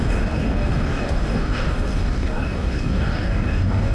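Outdoor street ambience: a steady low rumble with indistinct voices of passers-by and a faint steady high-pitched tone.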